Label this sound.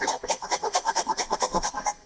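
ballpoint pen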